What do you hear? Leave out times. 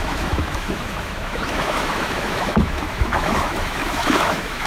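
Water sloshing against a plastic kayak hull as it glides through the shallows and runs up onto a sandy beach.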